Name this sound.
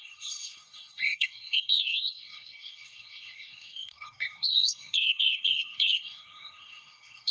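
magpie-robin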